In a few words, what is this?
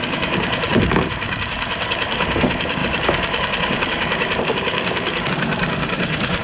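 boat motor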